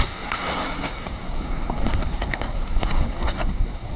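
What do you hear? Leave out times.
Shotgun fire from a line of guns on a driven partridge drive: many sharp reports in quick succession, some close and loud, others distant.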